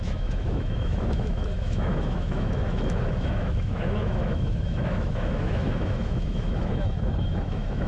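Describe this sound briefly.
Busy fishing-harbour background.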